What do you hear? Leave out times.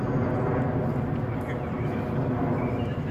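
Jet engines of a four-engined airliner flying overhead: a steady rumble with no sudden changes.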